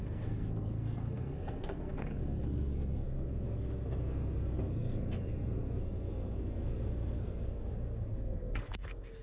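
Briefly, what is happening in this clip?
Tow truck's engine and road noise heard from inside the cab while driving: a steady low rumble.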